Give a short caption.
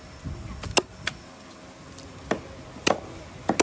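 Meat cleaver chopping buffalo meat on a wooden log chopping block.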